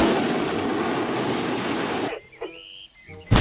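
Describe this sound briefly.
Truck-mounted multiple rocket launcher firing.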